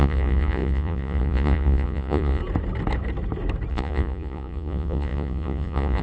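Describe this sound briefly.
A small motorboat's outboard motor running at low idle under wind buffeting on the microphone and choppy water against the hull.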